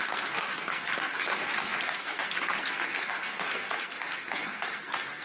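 Audience applauding in a hall: dense, steady clapping from many hands, fading slightly toward the end.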